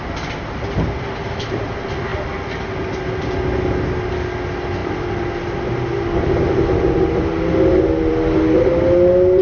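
Kintetsu 1021 series electric train accelerating: its Hitachi GTO VVVF inverter and traction motors give a whine of several tones that rises slowly in pitch, stepping up twice near the end, over running rumble that grows louder.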